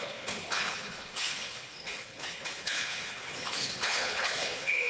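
Ball hockey sticks clacking sharply against the ball and the floor, echoing around a large arena, then a referee's whistle blows near the end to stop play.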